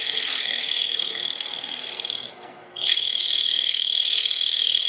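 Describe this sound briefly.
Wood lathe running while a hand-held turning tool cuts into the spinning wood, deepening a recess for a jar lid to fit.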